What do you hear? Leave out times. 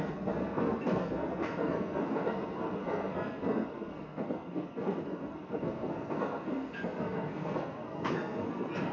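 Electric commuter train running, heard from inside the passenger car: a steady rumble of wheels on the rails with repeated sharp clacks over rail joints.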